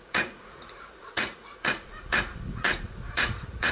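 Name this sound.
hammer on anvil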